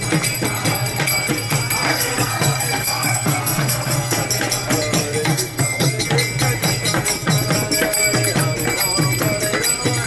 Rotušės a., Kaunas, Lithuania - Hare Krishna chant
A group of krishnaites marching and chanting their regular Hare Krishna chant accompanied by drums and percussion. I walk a circle around the gathering before they march away towards Vilnius street. Recorded with ZOOM H5.
Kauno apskritis, Lietuva, March 2020